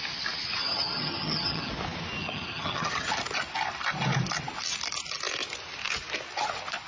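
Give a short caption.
A giant panda chewing bamboo shoots.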